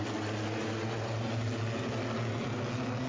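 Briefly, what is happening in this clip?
Pony Stock race cars running at speed on a dirt oval, their engines blending into one loud, steady drone.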